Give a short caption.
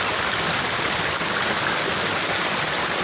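Water rushing steadily along a narrow, fast-flowing irrigation ditch.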